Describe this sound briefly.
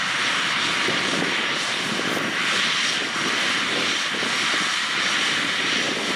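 John Deere 9460R four-wheel-drive tractor's engine running steadily under load as it pulls a loaded Bunning tri-axle manure spreader, with a faint high whine above the engine noise.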